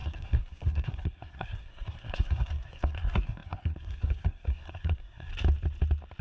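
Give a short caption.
Mountain bike riding fast down a rough dirt forest trail, heard as steady clatter and rattle from the bike over the ground, under a heavy low rumble of wind buffeting the camera microphone.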